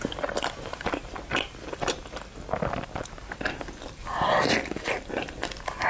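Close-miked eating sounds: a person biting and chewing food, a quick run of short clicks and smacks from the mouth, with one longer, louder mouth sound about four and a half seconds in.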